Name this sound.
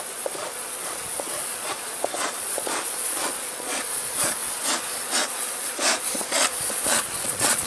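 bees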